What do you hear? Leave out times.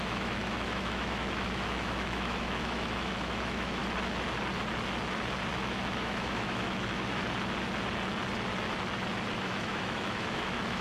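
Spitfire's V12 piston engine and propeller droning steadily in cruising flight, heard inside the cockpit with the rush of the airflow.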